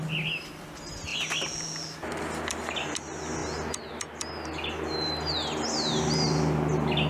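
Several wild birds calling, with short repeated chirps and high sweeping calls, over a low steady hum. A few sharp clicks come about halfway through.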